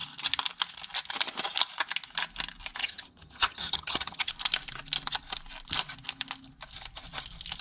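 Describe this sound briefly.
Foil wrapper of a Pokémon TCG Crimson Invasion booster pack crinkling as it is opened by hand: a dense, unbroken run of small crackles.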